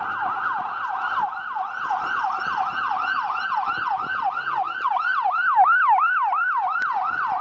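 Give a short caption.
Police siren sounding during a pursuit. A slow rising and falling wail is cut by a short burst of noise.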